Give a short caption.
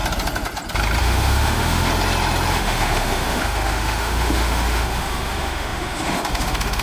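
HMT 3522 tractor's three-cylinder diesel engine running as the tractor drives over loose earth, the sound breaking off abruptly a few times.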